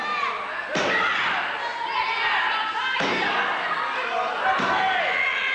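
Three sharp thuds on a wrestling ring, each about a second and a half to two seconds apart, as bodies hit the canvas, under continuous shouting voices from the crowd in a hall.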